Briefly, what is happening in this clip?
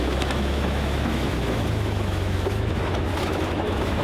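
Maybach HL 230 V-12 petrol engine of a Tiger II tank running steadily with a deep rumble as the tank moves slowly forward.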